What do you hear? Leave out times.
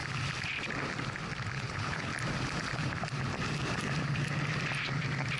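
Wind buffeting the microphone during a fast downhill ski run, a steady low rumble, with skis hissing and scraping over the snow in repeated swells.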